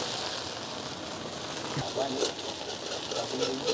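Bánh xèo batter frying in hot oil in a wok over a gas burner: a steady, high sizzling hiss.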